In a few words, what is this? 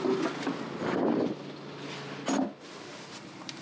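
wind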